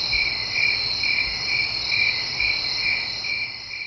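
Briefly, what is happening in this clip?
Night chorus of crickets and other insects.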